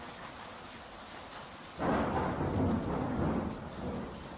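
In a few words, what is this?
thunderstorm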